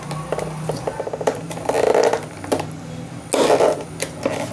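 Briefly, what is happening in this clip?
Hard plastic clicks, knocks and scraping as a UV chamber is worked by hand into its mounting clips on an RO water purifier, with irregular sharp taps and a few short rustling scrapes.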